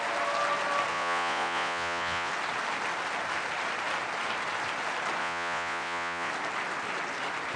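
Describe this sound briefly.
Large audience applauding steadily at length.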